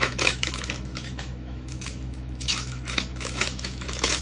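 Clear plastic shrink-wrap seal being peeled and pulled off a plastic shower-scrub bottle, crinkling and crackling irregularly in several quick runs.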